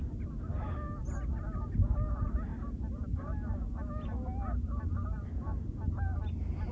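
A flock of geese honking: many short, overlapping calls over a low steady rumble.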